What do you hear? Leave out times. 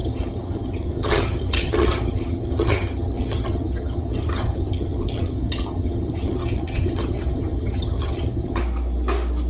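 A bite into a crisp corn tostada.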